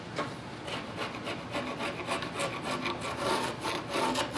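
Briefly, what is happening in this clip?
Steel chisel scraping old dried glue off the oak bookcase's loosened joints in quick repeated strokes, cleaning them for re-gluing.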